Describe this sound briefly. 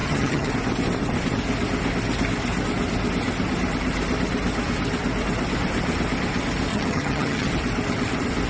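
An engine running steadily at an even idle, with water churning and splashing around a hand-held net of milkfish fingerlings.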